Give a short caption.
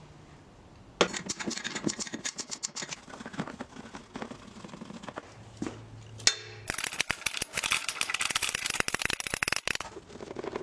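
Ratchet wrench with a 13 mm socket clicking in short runs as the exhaust heat shield bolts are loosened.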